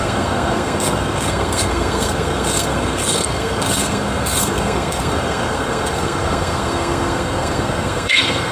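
Ratchet wrench worked back and forth on a bolt of a tractor's axle housing: a run of short ratcheting strokes, about two a second, then one loud metallic clank with a brief ring near the end.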